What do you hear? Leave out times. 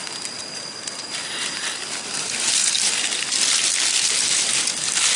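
Dry leaf litter and twigs crackling and rustling.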